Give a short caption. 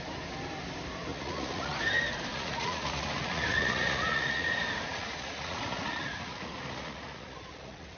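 White Lightning wooden roller coaster train rumbling along its track.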